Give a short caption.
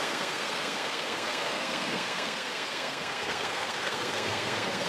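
Seawater surging and foaming through crevices in shoreline rocks, with small waves washing on the rocky shore: a steady, even hiss of moving water.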